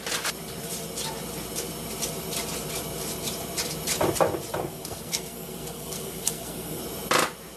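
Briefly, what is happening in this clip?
Kitchen knife chopping vegetables on a plastic cutting board.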